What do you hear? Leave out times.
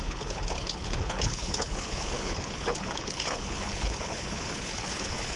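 Heavy rain and hail hitting a car's roof and glass, heard from inside the cabin. It is a steady patter with many sharp ticks of single stones, over a low rumble.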